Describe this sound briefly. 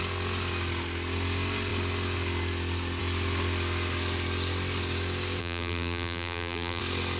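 Petrol brush cutter with a line-trimmer head running at cutting speed, its engine note steady as it cuts grass.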